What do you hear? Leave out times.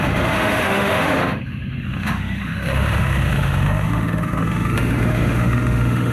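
Eicher 380 tractor's diesel engine working under load, pulling a trailer loaded with soil over soft ground.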